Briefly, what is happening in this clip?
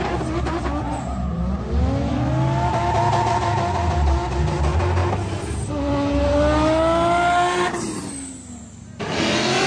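Drift cars' engines revving up and down in long swells as the cars slide, with loud bursts of tyre squeal.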